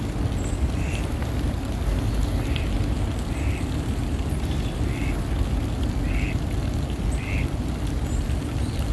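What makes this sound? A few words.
duck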